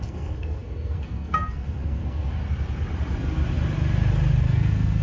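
A low background rumble that swells louder about three and a half seconds in, with a single short clink about one and a half seconds in.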